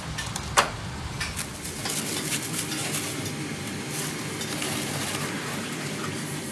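Steady hum of a small workroom, with light clicks and rustles as a neoprene wetsuit is handled and folded. One sharp click stands out about a second in.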